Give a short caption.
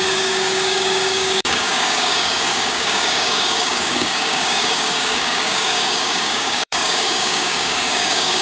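Electric stand mixer's motor whirring as its twin beaters mix flour, coconut and water into a thick cake batter.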